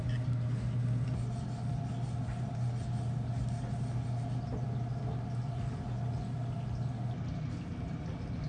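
A steady low hum with a light even hiss over it and a faint steady tone in the middle part.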